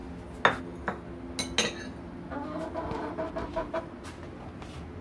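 A Sapphire Gem hen stepping along the edge of a sink full of dishes: a few sharp clinks of dishes and utensils in the first half, then low clucking.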